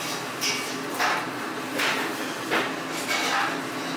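Jacket rustling and short knocks against a wooden chair, about six in four seconds, as a fleece jacket is taken off and hung on the chair back.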